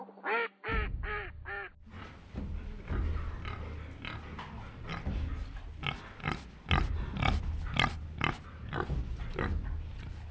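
Wild boar grunting and squealing: a quick run of four short calls, then a longer uneven series of grunts over a low rumble.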